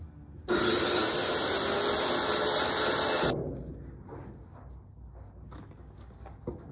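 A power saw cutting through material, a loud steady rasp for about three seconds, followed by quieter scattered knocks and handling sounds.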